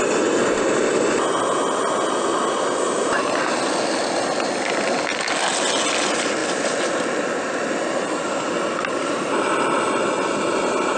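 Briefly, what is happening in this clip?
Clicks and rattles of a portable camping gas stove being handled and screwed onto its canister.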